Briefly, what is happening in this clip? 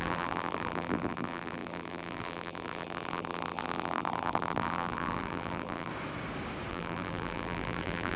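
Road traffic passing: about five vehicles swell and fade one after another, over a steady low hum of two diesel locomotives idling.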